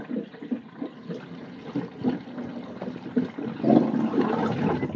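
Gray water draining through the motorhome's newly plumbed drain line and clear hose, a faint steady running of water that grows louder about four seconds in.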